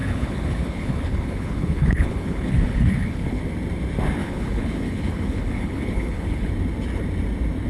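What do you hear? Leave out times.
Steady drone of a skydiving aircraft's engine and propeller heard inside the cabin during the climb, with a few sharp knocks.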